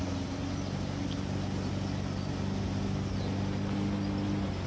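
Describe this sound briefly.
Steady low drone of a running engine, holding an even pitch.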